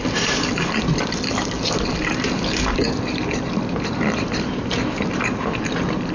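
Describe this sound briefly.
Close-miked eating sounds: wet chewing and soft lip-smacking clicks as a piece of fried chicken is bitten and chewed, with scattered short clicks over a low background.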